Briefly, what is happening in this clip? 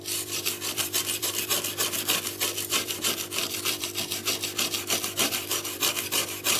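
Stiff bristle brush scrubbed rapidly back and forth across a TV panel's circuit board, cleaning rust left by water damage off the COF flex connections.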